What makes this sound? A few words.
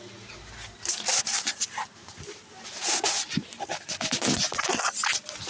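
phone handling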